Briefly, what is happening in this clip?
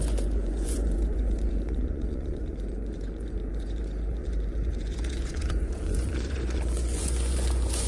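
Zebco spincast fishing reel being cranked to retrieve line, with handling noise over a steady low rumble.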